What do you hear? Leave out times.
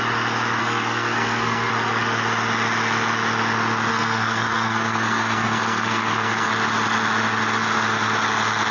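Tractor engines running. A Massey Ferguson drives off after its pull and its engine fades.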